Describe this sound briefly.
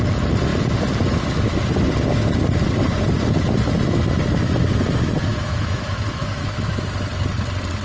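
Motorcycle engine running at road speed under steady wind rush on the microphone.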